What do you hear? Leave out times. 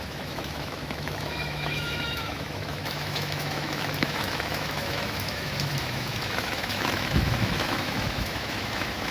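Rain falling steadily on leaves and ground, a steady even hiss.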